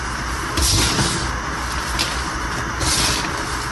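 Hands crushing and squeezing powdery gym chalk and broken chalk slabs, giving soft crunches and crumbling crackles; the loudest crunch comes about a second in, with smaller ones later.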